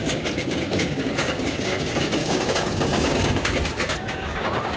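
X2 roller coaster train climbing the lift hill, its chain and track clicking and clanking rapidly. The clicking thins out about three and a half seconds in as the train nears the crest.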